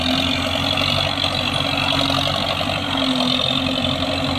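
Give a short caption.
Belarus tractor's diesel engine working under load as its front blade pushes earth.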